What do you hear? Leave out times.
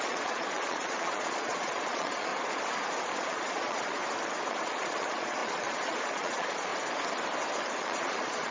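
Fast mountain stream rushing and splashing over boulders, a steady, even rush of water.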